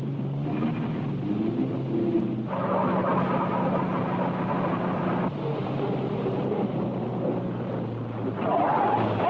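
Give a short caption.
Engine of an early-1930s open touring car running steadily as it drives, heard on a worn old film soundtrack.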